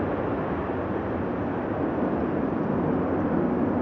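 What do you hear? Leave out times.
Jet airliner engines, a steady rumbling noise with no clear pitch.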